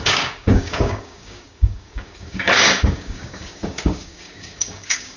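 Handling noise: a series of short knocks, clunks and rustles as objects are picked up and moved about, with a longer scraping rustle about two and a half seconds in.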